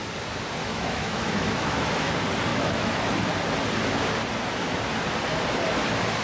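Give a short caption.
Steady, loud rushing hiss of room noise with no distinct events.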